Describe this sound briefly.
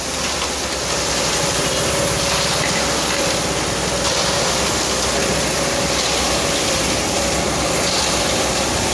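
Self-loading concrete mixer's engine running steadily with a held hum while wet concrete slides down its chute onto the road slab, with scattered scrapes and knocks throughout.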